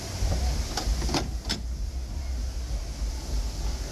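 Footsteps knocking on wooden boardwalk planks, three sharp knocks between about one and two seconds in, over a steady low rumble.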